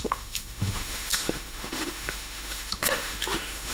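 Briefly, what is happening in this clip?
Close-miked mouth sounds: wet licking, lip smacks and many sharp, irregular clicks of the tongue and lips as a person licks whipped cream off the top of a milkshake cup and licks a straw.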